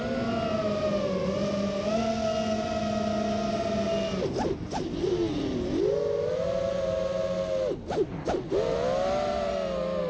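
FPV quadcopter's brushless motors whining steadily in flight. The pitch dips sharply and climbs back about four and a half seconds in, then twice more in quick succession around seven and a half seconds in, as the throttle is cut and opened again.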